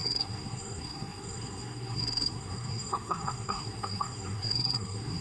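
Junglefowl rooster clucking, a quick run of about seven short clucks a little past halfway. Insects chirp steadily in the background, with a shrill pulse about every two seconds.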